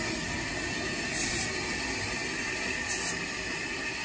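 Steam locomotive standing at a station, giving off a steady hiss of escaping steam, with two brief sharper hisses about a second and a half apart.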